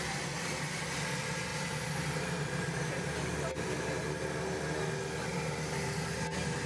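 Twin turboprop engines of a small airliner running at takeoff power, a steady loud drone heard inside the cabin during the takeoff roll. Two brief clicks sound a few seconds apart.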